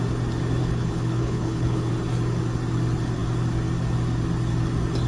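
Steady low hum of room tone, with a few constant low tones and no distinct events.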